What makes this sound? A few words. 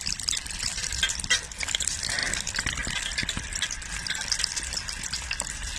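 deep fryer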